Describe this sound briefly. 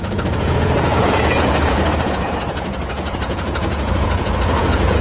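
Motorised toy train running along plastic track.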